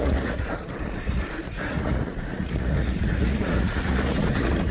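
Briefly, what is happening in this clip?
Mountain bike descending a dry dirt singletrack: tyres running over loose dirt and the bike rattling over bumps, with wind rushing over the camera microphone.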